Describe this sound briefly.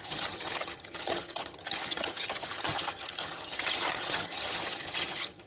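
Clear plastic wrap crinkling and crackling as it is pulled off a metal pencil tin, with a few sharper snaps of the film along the way.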